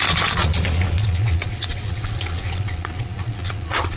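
Foil wrapper of a baseball card pack crinkling as it is pulled open, loudest at the start and dying away within the first second, then faint ticks of the cards being thumbed through by hand.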